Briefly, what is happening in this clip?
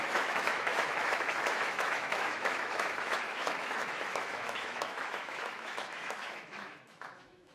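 Audience applauding.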